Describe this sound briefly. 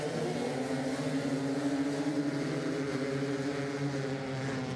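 Several off-road motocross bikes racing on a beach sand track, their engines running together as overlapping notes that rise and fall slightly in pitch.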